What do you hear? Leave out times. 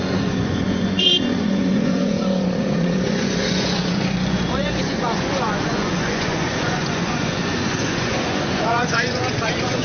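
Motorcycle engine running steadily while riding through slow, crowded road traffic.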